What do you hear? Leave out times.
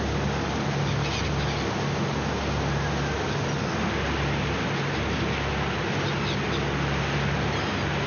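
Boat engine running steadily under the rush of the propeller wash and wind, with a few short gull calls now and then.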